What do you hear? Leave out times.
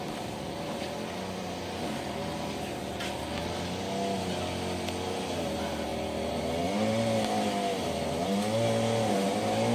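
An engine running.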